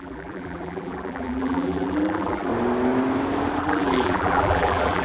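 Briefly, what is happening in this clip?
Alfa Romeo Giulia Quadrifoglio's 2.9-litre twin-turbo V6 accelerating hard several times, the engine note climbing through the revs and dropping back at each upshift.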